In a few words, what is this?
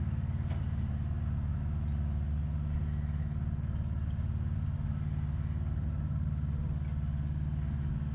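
tractor engine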